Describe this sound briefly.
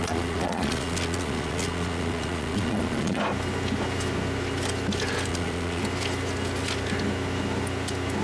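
Hands handling a self-adhesive LED light strip as it is wound around a cylinder: a few brief rustles and crinkles of the strip and its peeled backing tape, with scattered small clicks, over a steady low hum.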